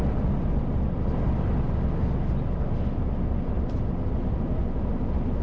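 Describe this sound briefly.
Passenger ferry's diesel engine running steadily under way: a constant low drone with wind and water noise over it.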